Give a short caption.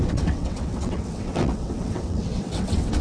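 Scattered rustling and light knocks of clothes and plastic bags being handled and packed.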